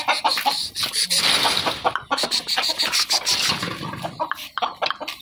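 Hens and a rooster clucking, with scattered sharp knocks and rustling throughout.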